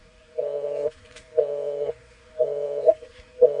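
Telephone busy signal: a two-tone beep, half a second on and half a second off, sounding four times.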